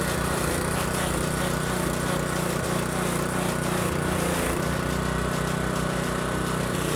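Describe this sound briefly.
Kärcher G 2200 gas pressure washer's small four-stroke OHV engine running steadily, with the hiss of the high-pressure water jet from the spray wand.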